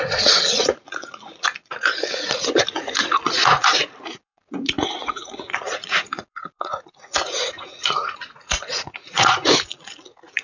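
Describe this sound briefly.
Close-miked chewing of mutton curry and rice, with wet mouth smacks, crunchy bites and sharp clicks coming irregularly.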